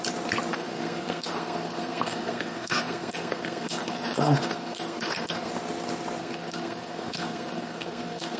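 Close-miked eating sounds: scattered sharp clicks and taps of a fork in the food and of chewing and lip smacks, with a short hummed "mm" about halfway through.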